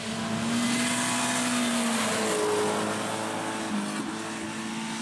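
Rally car engine held at high revs as the car drives past on a gravel special stage, its pitch dipping briefly about halfway through, over a steady hiss of tyre and road noise.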